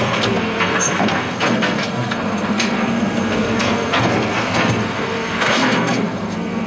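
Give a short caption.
Hitachi excavator's diesel engine running steadily under working load while the toothed bucket scrapes and crunches into earth and stones, with irregular cracks and knocks of rock against steel.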